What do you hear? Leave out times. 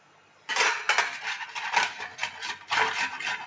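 Cucumber being grated on a handheld metal grater: rapid rasping strokes in long runs, broken by brief pauses.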